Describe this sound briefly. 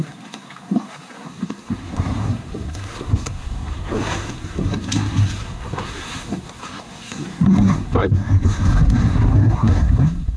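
River water rushing and splashing against a camera held at the surface and dipped under it, heard as a muffled low rumble with many sharp splashes and knocks.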